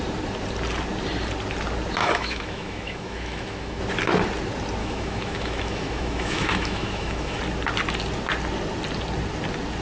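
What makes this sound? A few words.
foil pan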